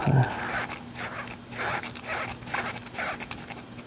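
Fine 600-grit sandpaper rasping in quick repeated strokes, about two to three a second, as it is turned by hand around the flat ring of a small .22 magazine-tube part. It is lightly smoothing off the manufacturing burrs that were catching in the tube and causing the feeding jams.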